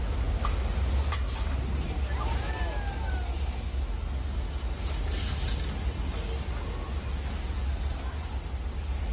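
Staged flash flood on a studio backlot set: a torrent of water released down a sloping village street, rushing and splashing loudly and steadily, with a deep low rumble underneath.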